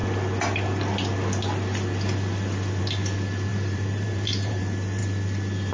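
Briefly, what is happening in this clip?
Hot oil in a frying pan crackling, with a few scattered sharp pops and clicks as a fried paratha is lifted out with a metal slotted spatula, over a steady low hum.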